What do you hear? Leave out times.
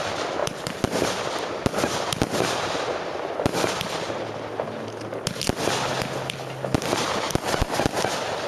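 Professional aerial fireworks display.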